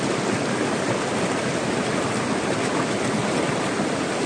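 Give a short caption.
Small rocky stream pouring over a short cascade: a steady, even rush of water.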